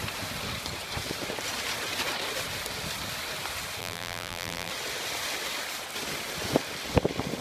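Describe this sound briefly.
Steady rushing of a dog sled moving over a snowy trail, runners on snow with wind on the microphone.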